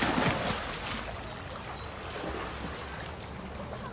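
Swimming-pool water splashing, with one louder splash about half a second in, then steady lapping and sloshing as a dog and children swim.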